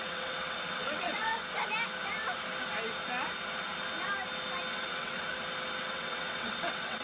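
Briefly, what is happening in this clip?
Vacuum cleaner running steadily with a high whine, sucking the air out of a large plastic trash bag through its hose.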